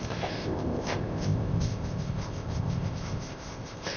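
Fingertip rubbing gilding flakes onto a glued chipboard letter on paper: a run of quick, scratchy rubbing strokes as the metal leaf is burnished down and the excess flakes break off.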